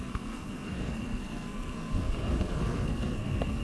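Steady background hiss of a studio microphone with a faint steady hum through it, and a few faint clicks.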